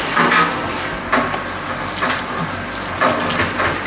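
Plastic squeeze bottle squirting sour liquid into a large pot of tomato sauce, in about four short sputtering squirts roughly a second apart, the first the loudest.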